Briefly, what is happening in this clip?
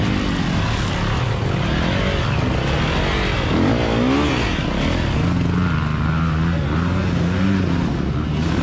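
Several dirt bike engines revving up and down over and over, the throttle blipped and held as riders pick their way over rocks.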